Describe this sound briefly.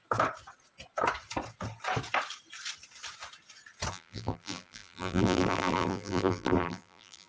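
Kitchen knife cutting and separating raw chicken on a cutting board: irregular taps and knocks of the blade on the board.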